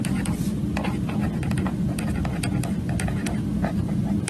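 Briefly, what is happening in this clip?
Pen writing on lined notebook paper: a run of short, irregular scratches as the words are written, over a steady low hum.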